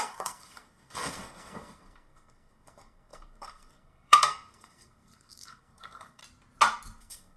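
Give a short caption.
Hands handling a trading-card box and hard plastic card cases.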